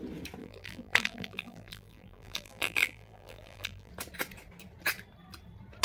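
Cooked snails being sucked out of their shells: a series of short, sharp sucking slurps, about six of them a second or so apart.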